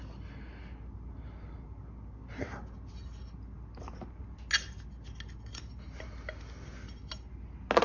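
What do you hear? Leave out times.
Small metal parts of a Baldwin mortise lock clicking and clinking as they are fitted back into the lock case by hand. The clicks come on and off.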